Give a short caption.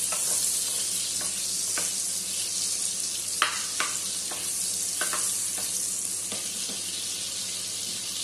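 Butter and sesame oil sizzling in a hot wok.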